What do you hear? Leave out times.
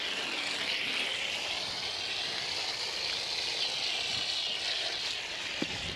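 Water from an open garden hose at ordinary tap pressure spraying onto a dirt bike and splattering off its plastics, wheel and ground, a steady hiss, rinsing off soap foam and loosened mud.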